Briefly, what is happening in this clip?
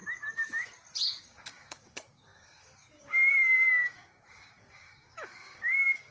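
Alexandrine parakeets calling: three loud, drawn-out calls.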